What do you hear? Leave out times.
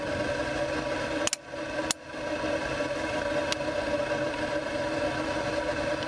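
Steady, loud droning hum of the running flame-and-exhaust-pipe rig, holding several fixed tones.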